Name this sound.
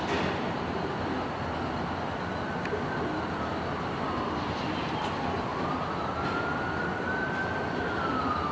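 siren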